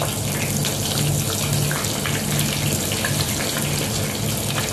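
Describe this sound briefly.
Breaded potato-and-cheese croquettes deep-frying in hot oil in a small pot.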